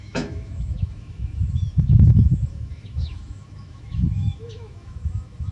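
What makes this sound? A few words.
animal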